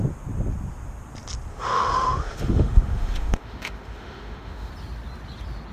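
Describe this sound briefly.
Handling noise and water disturbance as a landing net holding a pike is lowered into canal water to release the fish.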